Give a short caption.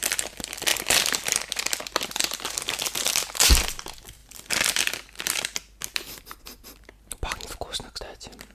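Thin plastic sausage packet being torn open and crinkled by hand, in irregular crackly spells.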